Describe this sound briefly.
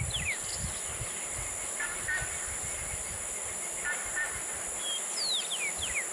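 Wetland birds calling: many short, repeated calls and quick downward-sliding whistles scattered throughout, over a steady high-pitched insect drone, with low rumbling at times.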